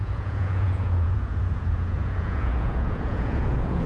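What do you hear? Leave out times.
City street traffic: cars passing one after another at steady moderate loudness.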